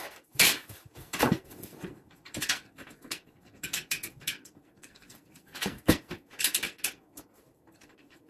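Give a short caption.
Irregular clinks, clatters and knocks of the fire pit table's steel panels, legs and screws being handled and fitted by hand during assembly, in clusters with short pauses between.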